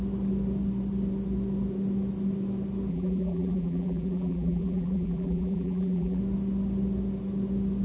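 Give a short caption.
Steady low electrical hum from a running appliance or motor.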